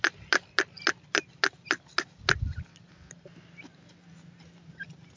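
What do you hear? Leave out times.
Young francolins dust-bathing.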